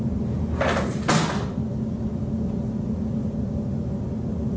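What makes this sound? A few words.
bang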